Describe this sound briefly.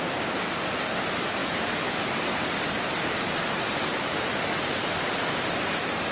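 Steady, unbroken rush of water from the Thi Lo Su waterfall, a large multi-tiered falls.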